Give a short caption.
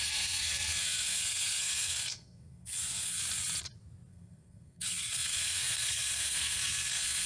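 Moorebot Scout robot's small geared drive motors whirring as it drives, heard from on board the robot. The whine stops and starts again several times as the robot is moved and halted.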